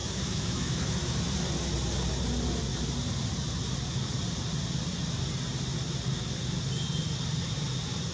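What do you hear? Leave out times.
Steady background noise: a low rumble under a high hiss, with no distinct events.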